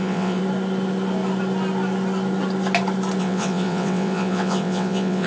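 Wooden spatula stirring fried onions and masala powder in a non-stick pan, making scattered light scrapes and taps against the pan, the clearest about two and a half seconds in and again just after six. Under it runs a steady low hum.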